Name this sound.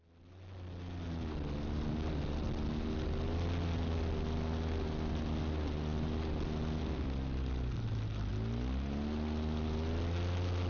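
ATV engine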